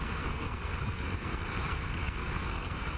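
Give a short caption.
Loud, steady rush of freefall wind over a skydiver's helmet-mounted camera microphone, unbroken throughout.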